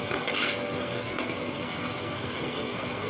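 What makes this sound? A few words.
wood tapping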